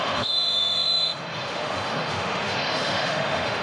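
A football referee's whistle blown once, a steady shrill note of about a second, signalling the free kick to be taken. It sounds over the steady noise of a large stadium crowd.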